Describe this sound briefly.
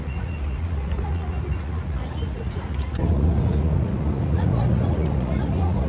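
A low, steady background rumble with faint voices chattering.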